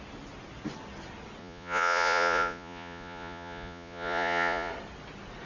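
A man breathing hard through the mouth while flexing through bodybuilding poses. There is a sharp, loud exhale about one and a half seconds in and a softer one about four and a half seconds in.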